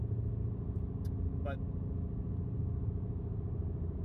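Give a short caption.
Steady road and engine noise heard from inside a car cruising at highway speed: a low rumble of tyres with an engine hum.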